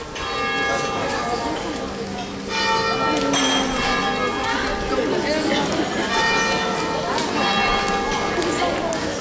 Bayonne, devant la cathedrale
Bayonne, cathédrale, cathedral, terrasse